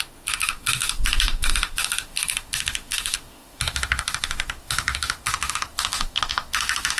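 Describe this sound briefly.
Fast typing on a Keychron Q3 mechanical keyboard with Gateron G Pro Brown tactile switches, a rapid run of keystroke clacks.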